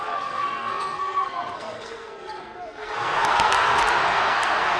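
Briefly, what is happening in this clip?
Basketball game sound in a gym: the ball dribbling on the hardwood, sneaker squeaks and spectators' voices.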